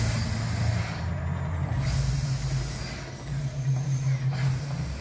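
Mirage volcano show erupting: a loud, deep rumble with hissing roars from the gas-fired flame bursts, coming in surges with short lulls about one and a half seconds in and again past three seconds.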